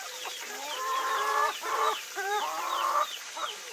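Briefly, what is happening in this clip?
Chickens clucking and calling among themselves, in short irregular bouts that come louder now and then.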